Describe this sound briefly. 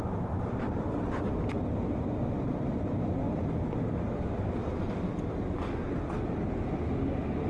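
Scania Citywide LF city bus running, heard inside the passenger cabin.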